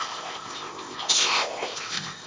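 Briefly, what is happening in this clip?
Curry bubbling and hissing in an iron kadai over a wood fire.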